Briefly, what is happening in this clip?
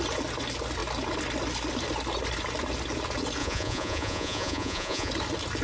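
Steady trickling water.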